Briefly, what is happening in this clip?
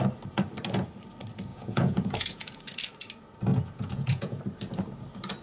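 Locking pliers clicking and scraping on a rusted screw as it is turned out of wood and re-gripped between turns.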